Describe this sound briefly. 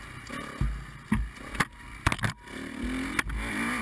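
Kawasaki dirt bike engine revving up and down as it is ridden over rocky trail.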